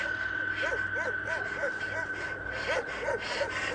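A person's faint, breathy vocal sounds in quick strings of short rising-and-falling pulses, about a second in and again near the end, over a steady high-pitched tone and a low hum.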